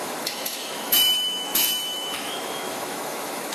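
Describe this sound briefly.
Electric forge blower running steadily.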